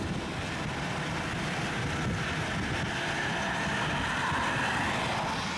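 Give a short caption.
Steady highway traffic passing close by: cars, pickup trucks and semi-trucks going past at speed, a continuous rush of tyre and engine noise.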